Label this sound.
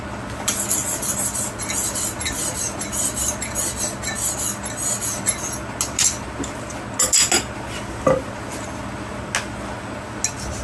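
hammer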